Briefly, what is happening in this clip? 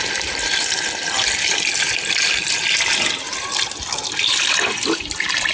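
About two quarts of water poured steadily from a container into a pot of browned spare ribs and curry paste, splashing over the meat.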